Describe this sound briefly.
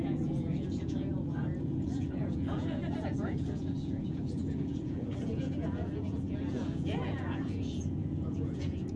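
Steady low drone inside a moving aerial tramway cabin, with other passengers talking indistinctly now and then.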